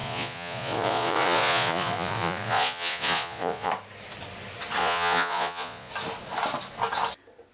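Handling noise from a banjolele and its cardboard box: rustling with several sharp knocks and metallic clinks. A low hum runs under the first few seconds, and the sound cuts off abruptly near the end.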